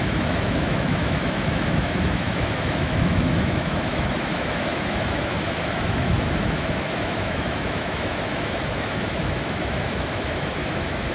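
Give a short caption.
Heavy rain falling steadily.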